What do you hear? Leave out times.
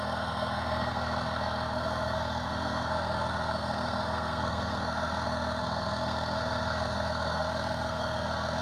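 Truck engine idling steadily, one even, unchanging drone with no revving.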